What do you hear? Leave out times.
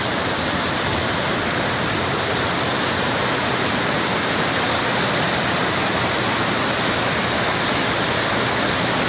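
Steady rush of swollen, muddy river rapids, water churning white over rocks.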